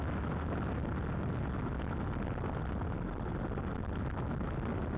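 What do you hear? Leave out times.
KTM 990 Adventure's V-twin engine running steadily as the bike rides along, very loud and close, with a rushing noise over it.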